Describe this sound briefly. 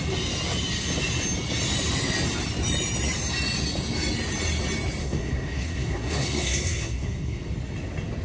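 Norfolk Southern freight train's boxcars rolling past: a steady rumble of steel wheels on rail.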